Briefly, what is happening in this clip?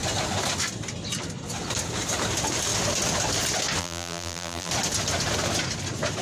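Giribaz pigeons cooing, with wingbeats and many short sharp clicks of beaks pecking grain from a wooden feed trough.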